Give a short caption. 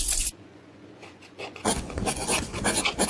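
Pressed eyeshadow being scraped and dug out of a plastic palette's pans with a pointed tool and crumbled: two runs of crackly scratching and crunching, each led by a short, louder hiss of rasping.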